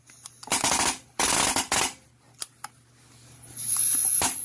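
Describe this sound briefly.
Air-driven palm nailer hammering rapidly on a seized snap ring in a skid steer's undercarriage hub.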